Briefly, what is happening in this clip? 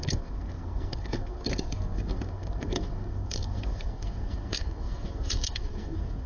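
Hand work at a rusted outdoor electrical box: scattered sharp clicks and snips of wire strippers cutting the old cables, and metal and plastic fittings being handled.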